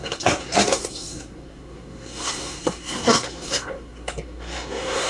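A cardboard shipping box being opened and handled: sharp knocks and taps of cardboard, loudest about half a second in, and cardboard rustling and scraping as flaps are pushed back, near the middle and again near the end.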